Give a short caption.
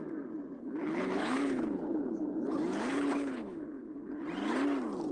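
Simulated V8 engine note from an RC truck's ESS-One sound-kit speaker, revving up and falling back over and over with the throttle. Over it come repeated bursts of tyres scrabbling and spraying frozen snow and grit.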